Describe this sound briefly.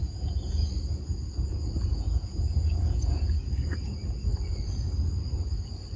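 Forest insects drone steadily at two high pitches over a low rumble.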